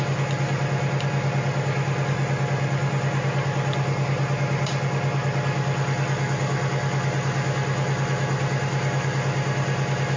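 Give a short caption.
Boxford AUD Model A metalworking lathe running steadily with no work in the chuck: a constant low hum from its motor and headstock gearing, with a few faint ticks.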